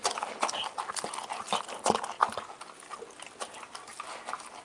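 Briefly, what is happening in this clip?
Large black dog eating wet food from a stainless steel bowl.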